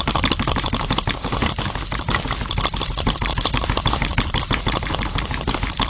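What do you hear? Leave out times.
Small electric motor turning a miniature concrete-mixer drum, running steadily with a dense, rapid rattle.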